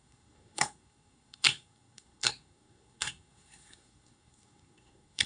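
Glossy slime being poked and squeezed by fingers, trapped air popping out in sharp clicks: four evenly spaced pops in the first half and two more near the end.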